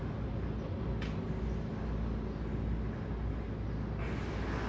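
Steady low outdoor rumble with a steady hum in the low end, swelling into a brighter rushing hiss for about a second near the end.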